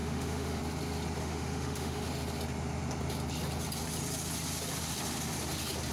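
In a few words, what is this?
excavator engine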